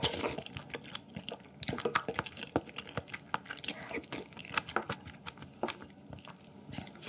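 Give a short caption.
Close-miked eating: chewing with crisp crunching and mouth clicks, coming in bouts with a couple of brief lulls.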